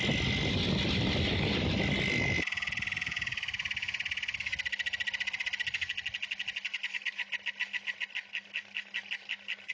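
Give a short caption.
Homemade electric lawn mower's motor spinning a 3D-printed trimmer head with nylon line: a steady high whine over a low hum.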